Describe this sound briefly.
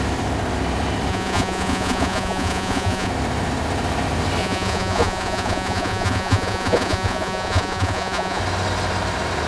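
Engine of the pallet-fork loader running steadily as the birch log is lifted onto the sawmill bed.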